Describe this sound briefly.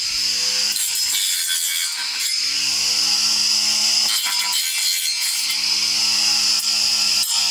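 Airbike cordless string trimmer running at speed, its spinning line whirring as it cuts weeds around a tree trunk.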